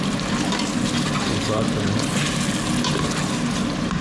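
Tomato masala sizzling in oil in the steel inner pot of an electric pressure cooker while a metal ladle stirs it, scraping against the pot, with a few sharp clinks of the ladle on the steel near the end.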